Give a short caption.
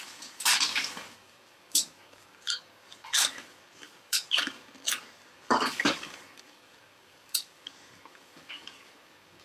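A person eating a crunchy snack close to the microphone.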